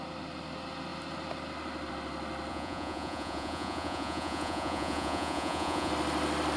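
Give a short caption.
Fendt tractor pulling a Kaweco slurry tanker with a trailed incorporation implement, its diesel engine running under load as it drives past.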